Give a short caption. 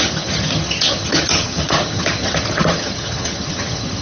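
An Italian greyhound chewing a dried pig ear: irregular sharp crunches and cracks, coming in clusters with short pauses between.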